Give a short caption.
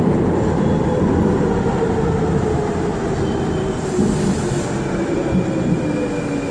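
Budapest Metro Line 1 train pulling into the station and braking to a stop.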